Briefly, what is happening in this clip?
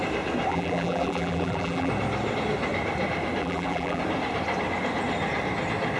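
Train of passenger coaches rolling past, wheels clicking over the rail joints, with a steady low engine rumble from the diesel locomotive on the rear.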